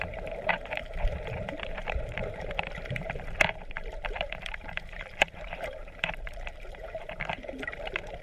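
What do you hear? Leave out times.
Muffled underwater sound heard through a camera held below the surface on a coral reef: a steady wash of moving water with many sharp, scattered clicks.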